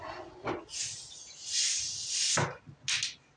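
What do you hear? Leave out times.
Electric sandwich toaster hissing and sizzling as a toast cooks.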